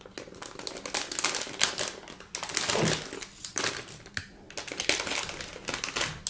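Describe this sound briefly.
The wrapper of a packet of wine gums crinkling and rustling in repeated bursts as it is opened and handled.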